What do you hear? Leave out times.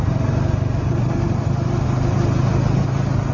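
A vehicle's engine running steadily as it travels, with wind noise on the microphone.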